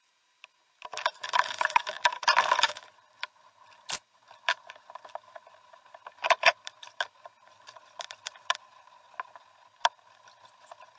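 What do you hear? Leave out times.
Knocks, rattles and clicks from a canoe and its gear being handled.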